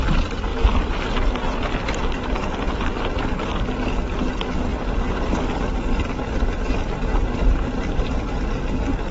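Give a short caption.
Mountain bike being ridden on a trail: steady tyre and drivetrain noise over a low rumble.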